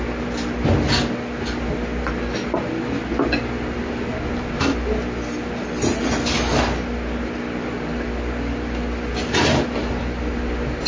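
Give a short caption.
Tableware being handled while eating: a wooden fork and dishes giving scattered short clicks and knocks.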